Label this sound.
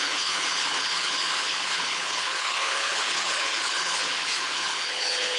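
angle grinder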